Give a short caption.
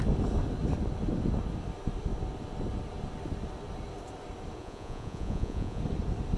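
Wind buffeting the microphone, an uneven low rumble.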